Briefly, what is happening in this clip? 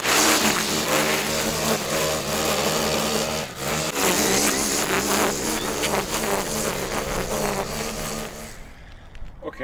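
Gas-powered string trimmer running at high revs as it cuts dry, overgrown grass, its engine pitch wavering slightly.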